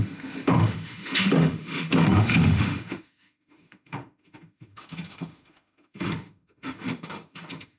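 Clanks and rattles of metal fasteners and bracket hardware being worked loose by hand and with a slotted screwdriver. A busy run of knocks comes first, then it thins to scattered short clicks and scrapes for the last few seconds.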